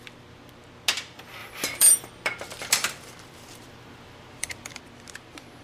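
A few light metallic clinks and clicks from blower parts and a cordless drill/driver being handled on a metal workbench, the sharpest a short ringing clink about two seconds in.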